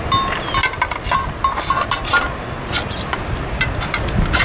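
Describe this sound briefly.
A large dog eating from a metal bowl on the ground, the bowl clinking and ringing in a quick, irregular run of knocks.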